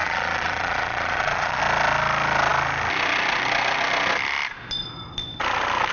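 Bosch cordless reciprocating saw running in a long cut with a fast chatter, its blade working behind the metal stem band on a wooden boat's bow. It eases off briefly about four and a half seconds in, with a high whine, then runs hard again before stopping.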